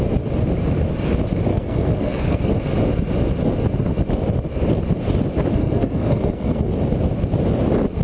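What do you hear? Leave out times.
Wind buffeting the microphone of a camera on a moving motorcycle, a loud steady low rumble, with the motorcycle running underneath it.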